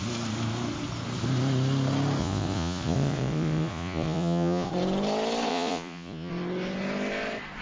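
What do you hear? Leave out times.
A racing car's engine at full throttle, accelerating hard: its pitch climbs and drops back again and again as it changes up through the gears.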